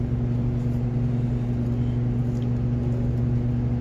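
Steady low electrical hum of a workshop, with a faint higher hiss over it and no clear cutting sounds.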